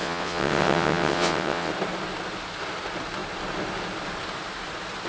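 Heavy rain falling steadily, heard from inside a truck, slowly getting quieter.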